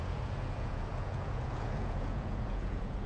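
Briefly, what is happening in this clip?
Steady low rumble of wind and road noise from riding through city streets, with a few faint clicks.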